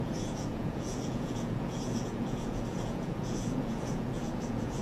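Felt-tip marker writing on a whiteboard: faint, short, high-pitched squeaky strokes, one after another, as a word is written out.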